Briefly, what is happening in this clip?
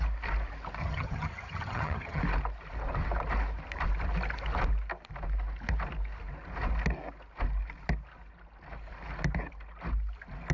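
River water rushing and splashing against a plastic kayak's bow running through choppy riffles, with frequent sharp slaps and knocks on the hull over a steady low rumble.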